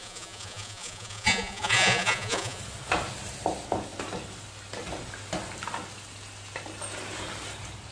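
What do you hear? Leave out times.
Wooden spoon stirring and turning heavy pieces of beef trotters in masala in a metal pot: irregular knocks and scrapes against the pot.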